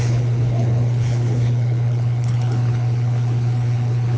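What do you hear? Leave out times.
A steady low machine hum, unchanging, with a faint hiss over it.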